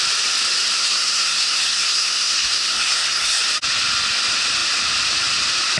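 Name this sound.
waterfall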